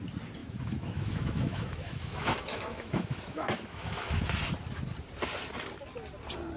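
Knocks and bumps of foam boxes of fish being loaded into a motorcycle tricycle's metal cargo cage, the loudest a single sharp knock about halfway through, with people talking in the background.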